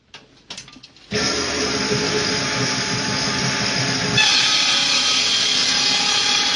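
A combination woodworking machine switches on after a few clicks and runs with a steady motor-and-cutter whine. About three seconds later the sound steps up, louder and brighter, and holds.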